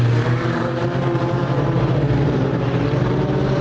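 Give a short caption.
Race cars running laps in a U-Car race on a dirt oval. Several engines are heard at once, each rising and falling in pitch as it passes.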